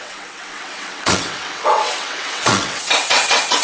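A series of sharp knocks: single hard knocks about a second apart, a brief ringing clink in between, then a quick run of about five knocks near the end.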